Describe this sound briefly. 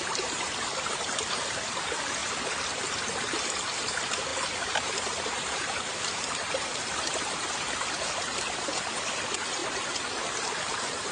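Small stream flowing steadily, a constant trickling rush of water. A few faint ticks sit on top.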